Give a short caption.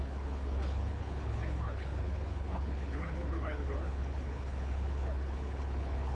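Steady low rumble of an idling vehicle engine with street traffic noise, and indistinct voices murmuring now and then.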